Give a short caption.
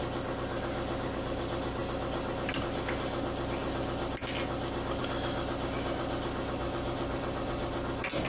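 Small metal clicks of a steel selector fork being handled and fitted onto the MZ ETZ 250 gearbox shafts.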